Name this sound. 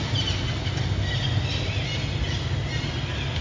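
bird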